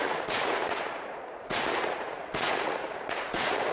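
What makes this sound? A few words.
firework battery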